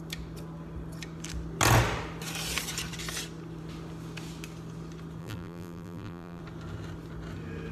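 A sharp clatter of a utensil knocked or set down on a kitchen counter about one and a half seconds in, followed by a second or so of rustling. Faint small clicks and crinkles follow as a plastic piping bag of icing is handled and squeezed, over a low steady hum.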